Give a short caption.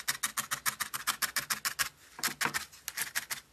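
A felting needle stabbing into loose wool on a foam felting pad.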